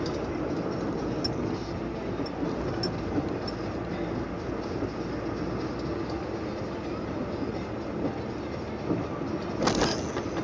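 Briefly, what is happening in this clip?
Steady road noise of a car driving on a highway, heard from inside the cabin.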